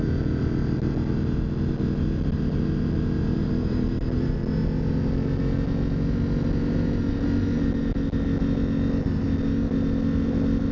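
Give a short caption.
Honda RC51's V-twin engine running steadily under way on a motorcycle ride, with a rush of wind noise.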